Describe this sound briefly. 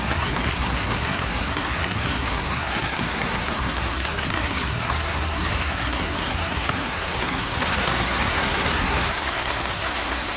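Heavy rain falling steadily, with a few sharp ticks of single drops.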